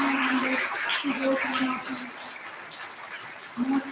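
Audience applause dying away over the first couple of seconds, with a woman's voice speaking over it in short phrases.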